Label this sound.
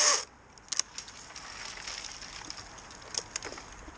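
power tool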